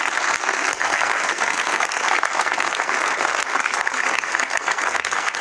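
A crowd applauding, many hands clapping steadily without a break.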